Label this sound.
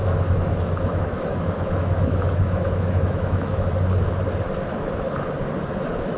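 room tone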